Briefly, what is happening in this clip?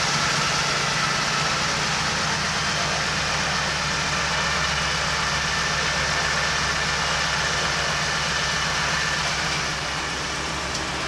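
Noorduyn Norseman's Pratt & Whitney Wasp radial engine running at low ground power, heard from inside the cabin.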